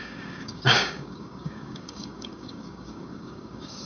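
A short, sharp exhale about a second in, then faint small clicks and rubbing as a folding knife's frame lock bar is pushed aside and the blade handled.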